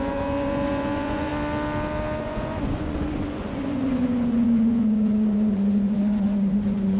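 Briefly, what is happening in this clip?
F1000 open-wheel race car's motorcycle-derived engine running hard at speed, heard onboard.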